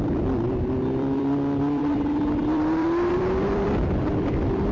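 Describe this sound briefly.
Motorcycle engine running at speed under changing throttle.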